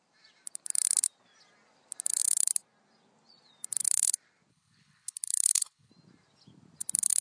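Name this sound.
cicada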